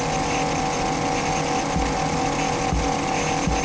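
Steady electrical hum in the background, broken by three short, soft low thumps about two, three and three and a half seconds in.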